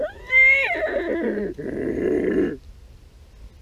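A man's drawn-out, high-pitched wordless vocal sound, a silly whinny-like hoot that bends down in pitch and turns raspy, lasting about two and a half seconds.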